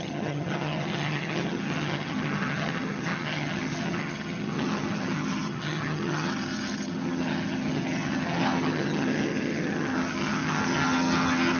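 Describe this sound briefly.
Motocross dirt bike engines revving up and down.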